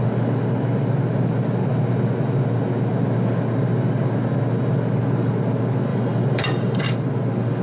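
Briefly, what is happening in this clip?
Steady drone of commercial kitchen machinery: a constant low hum under an even rushing noise.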